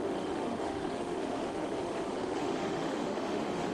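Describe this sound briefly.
SEPTA subway trains running through an underground station: a steady loud rumble of cars and wheels on the rails.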